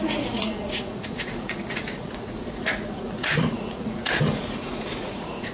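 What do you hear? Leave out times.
Small clicks and taps of a paper matchbook being handled.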